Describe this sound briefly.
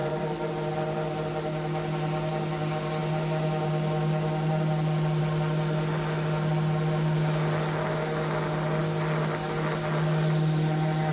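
Random orbital sander running steadily with an 80-grit disc, its pad sanding the paint off a V-carved MDF panel.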